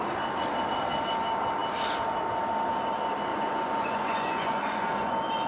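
GBRf Class 66 diesel locomotive 66714, with its EMD two-stroke engine, running slowly past at the head of a scrap freight train. A steady drone with a constant tone is heard, and a brief high screech about one and a half seconds in.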